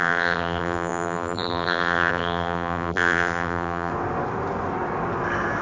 Ringing bells and crows concert during Easter period.
From my window confinement time.
AT4021 in ORTF, Sound device Mixpre6 no processing.